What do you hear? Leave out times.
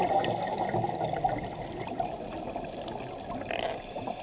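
Muffled rushing and bubbling of water heard underwater through a GoPro housing, the steady sound of scuba regulator exhaust bubbles, swelling louder a few times.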